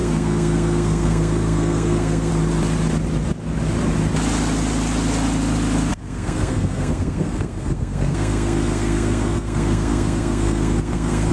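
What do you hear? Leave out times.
Small motorboat's engine running at cruising speed, with wind buffeting the microphone.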